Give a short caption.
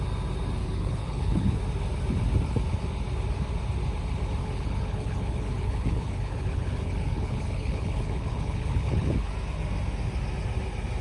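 Truck-mounted mobile crane's diesel engine running steadily as it lowers a narrowboat on slings.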